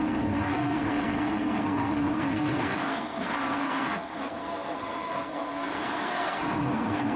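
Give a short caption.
Aciera F1 milling machine's spindle running with a steady hum as its cutter mills ratchet teeth into thick brass at full depth, a pass that was harder work than expected.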